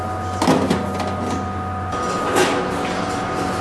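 Metal film canisters knocking and sliding as they are handled on a storage rack: a sharp clank just under a second in, another right after, and a lighter knock later, over a steady hum.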